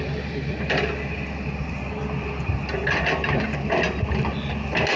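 Scattered light knocks and scrapes over a low steady background, the loudest one about five seconds in.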